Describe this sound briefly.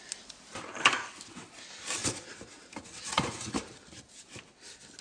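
Wooden blocks knocked and shifted into place on a plastic bucket beneath a tractor, a few separate clunks.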